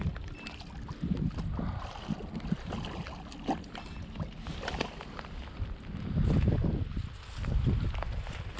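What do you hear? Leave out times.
Wind buffeting the microphone, with rain and the splashing of a small common carp being played in and netted at the bank.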